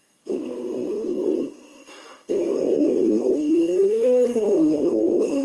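A brass player buzzing into a tuba mouthpiece held on its own, without the instrument: a short steady buzzed note, then a longer, louder buzz that slides up in pitch and back down again like a siren.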